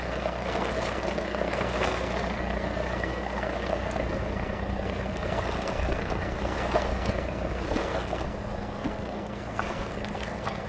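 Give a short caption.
Motor patrol boat running past on the river: a steady engine drone with a higher whine over the rush of its bow wave.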